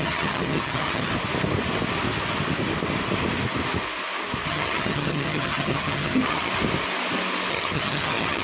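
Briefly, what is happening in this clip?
Steady mechanical hum like a running fan.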